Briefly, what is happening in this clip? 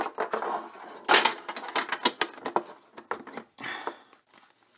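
Hands handling trading-card packaging on a wooden table: a run of clicks, taps and short scrapes as a clear plastic case is closed and a metal collector's tin lid is fitted on.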